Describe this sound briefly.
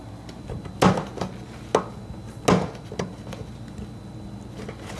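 Irregular sharp clicks and knocks of pliers and metal parts as a fuel line is pushed onto its fitting and its hose clamp slid into place inside a Yamaha EF3000iSE generator's frame.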